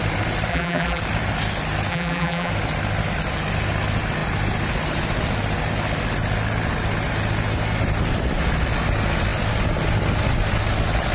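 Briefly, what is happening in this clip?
Two diesel tractor engines, a Mahindra 265 DI and an Escort 335, running steadily under heavy load as the tractors pull against each other on a chain in a tug-of-war.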